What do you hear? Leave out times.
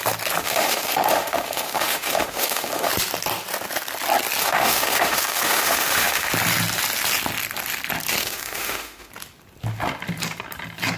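Cellophane shrink-wrap being torn and peeled off a DVD case. A few handling clicks come first.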